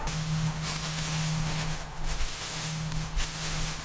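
Dry, chopped corn stalks and husks crunching and rustling underfoot, with a steady low hum from the combine running close by.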